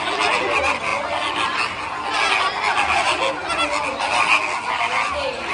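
Many birds calling at once, their calls overlapping in a dense, continuous chorus.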